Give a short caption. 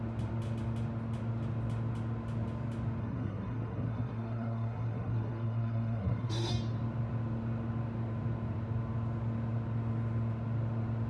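ThyssenKrupp elevator car travelling down, with a steady hum in the cab.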